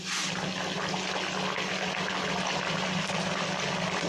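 A puri deep-frying in hot oil in a steel kadhai: the oil sizzles and crackles with scattered small pops, over a steady low hum.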